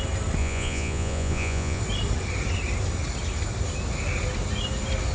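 Evening insect chorus: a steady high-pitched drone with softer chirps repeating irregularly about every half second to a second, over a constant low rumble.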